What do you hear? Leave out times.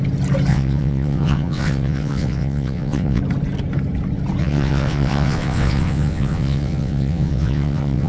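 An engine running steadily at an even pitch, a continuous low drone.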